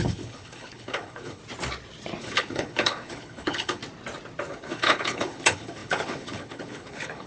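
Gloved hands unplugging and handling SATA power cables inside a desktop PC case: scattered small clicks of plastic connectors and rustling of wires against the sheet-metal chassis.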